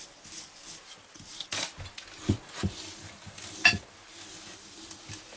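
Kitchen handling sounds from filleting a large fish with a knife over paper on a table: rustling with a few knocks and clinks, the sharpest clink just before three and a half seconds in.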